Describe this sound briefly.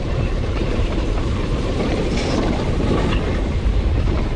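Wind rushing over the action camera's microphone as a downhill mountain bike descends a dirt trail, with the rumble of knobby tyres on loose dirt.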